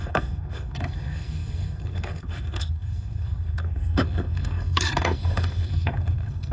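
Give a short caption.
Hand work on electrical wiring: scattered clicks and taps of wires, tools and box parts being handled.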